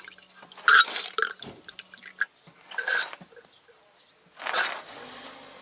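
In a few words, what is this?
power steering fluid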